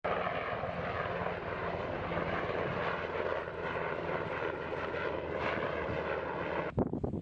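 HH-60 Black Hawk helicopter flying overhead, its twin turbine engines and rotor running with a steady, fast blade chop. The sound starts abruptly just after the beginning and gives way to a few sharp knocks near the end.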